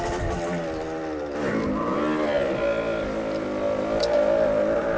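Motorcycle engine running under throttle. Its pitch dips about two seconds in, climbs back up, then holds steady.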